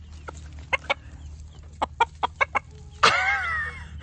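Chicken clucking in short, sharp notes, a few at first and then a quick run of them, followed near the end by a louder, longer cry that slides in pitch.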